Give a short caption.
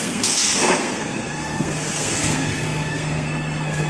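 Toilet paper and kitchen towel rewinding production line running, a steady mechanical clatter and rush of rollers and conveyors.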